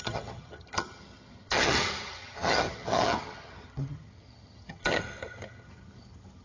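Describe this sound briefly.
A Saginaw power steering pump handled during reassembly: the retainer fitting is turned in by hand and the chrome pump body is turned over on a steel workbench.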